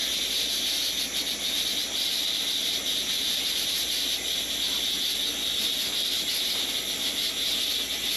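Hydronic boiler system's automatic air vent hissing steadily with a fine sputter as trapped air bleeds out of the freshly filled, pressurised water lines.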